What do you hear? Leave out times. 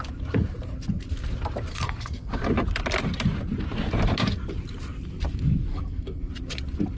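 Hands working a hook out of a snapper's mouth on a plastic cooler lid: scattered clicks, taps and short scrapes.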